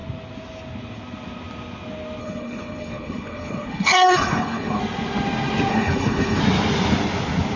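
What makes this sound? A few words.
train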